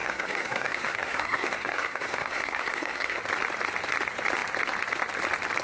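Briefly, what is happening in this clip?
Audience applauding: dense, steady clapping of many hands that starts abruptly and keeps up without a break.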